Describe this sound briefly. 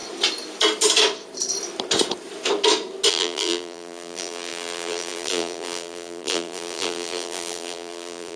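A cat toy being played with: short jingling rattles and scattered sharp clicks and clatters.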